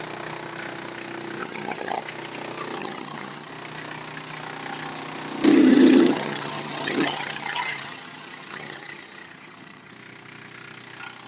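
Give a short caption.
Waste-wood chipper machine running steadily.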